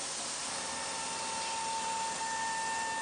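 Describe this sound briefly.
CNC router spindle running at speed with a steady whine over a hiss of cutting as a V-groove bit cuts aluminium composite panel.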